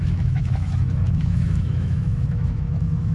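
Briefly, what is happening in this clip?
Boston terrier panting hard and fast.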